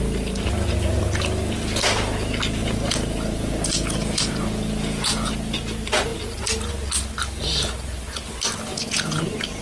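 A person chewing and biting corn on the cob, with sharp crunches of the kernels about once a second.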